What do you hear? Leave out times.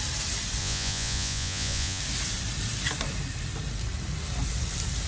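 Rice vermicelli and prawns sizzling in hot oil in a pan while being stir-fried with a spatula, with a couple of light knocks of the spatula against the pan.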